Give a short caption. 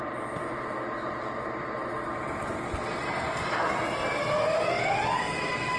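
MTH R-142A model subway train starting off over a steady hum.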